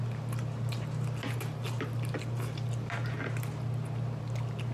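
People eating ramen noodles with forks from plastic bowls: slurping and chewing, with scattered light clicks of forks against the bowls. A sharp click about three seconds in is the loudest sound, all over a steady low hum.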